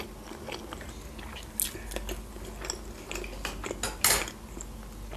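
Close-miked chewing of sushi rolls: soft wet mouth clicks throughout, with two louder clicks about one and a half and four seconds in.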